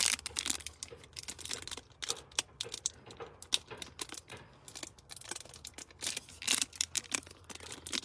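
Clear plastic shrink wrap being peeled and torn off a new spin-on oil filter: a busy run of irregular crinkles and crackles.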